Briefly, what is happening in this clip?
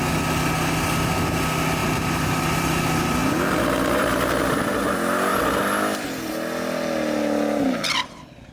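Twin-turbocharged C7 Corvette V8 drag car running.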